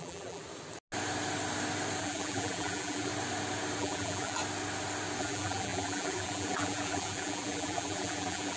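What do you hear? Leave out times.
Malpua batter frying in hot oil on a non-stick tawa.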